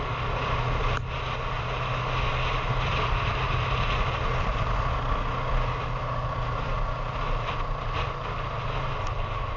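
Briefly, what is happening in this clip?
Motorcycle engine running at a steady cruise, mixed with wind rushing over the camera microphone.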